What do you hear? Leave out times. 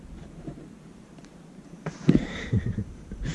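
Irregular scraping and rustling of a cat teaser toy swept across tatami mats, with scattered clicks and deep bumps of handling noise on the microphone.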